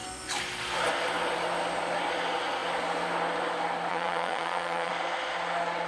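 Immersion blender whisking raw eggs in its tall plastic beaker: the motor spins up about half a second in, then runs at a steady speed.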